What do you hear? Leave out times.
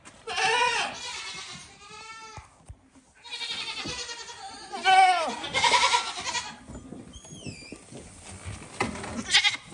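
A herd of goats bleating, many loud, high calls overlapping in quick succession: the goats calling for their evening grain.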